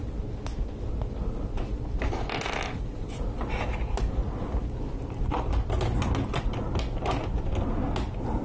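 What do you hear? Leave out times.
Small hard plastic LEGO Technic parts clicking and clattering as they are handled, picked from the pile and pushed together. The clicks are many, sharp and irregular, with a few brief rustling bursts.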